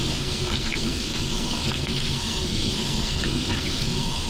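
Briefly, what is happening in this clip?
Hands washing chopped cured pork ribs in a basin of hot water, the water sloshing and splashing in irregular strokes.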